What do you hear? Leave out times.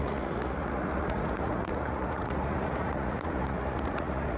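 Steady rush of rain mixed with the distant noise of airliner jet engines, with scattered sharp ticks of raindrops throughout.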